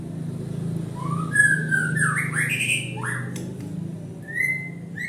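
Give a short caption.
White-rumped shama singing.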